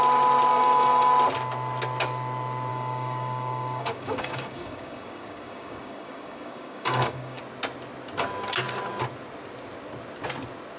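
Epson inkjet printer mechanism running with its covers off: a motor whine at a steady pitch for about a second and a half, dropping to a quieter hum that stops about three and a half seconds in. Then scattered clicks and short motor whirrs follow.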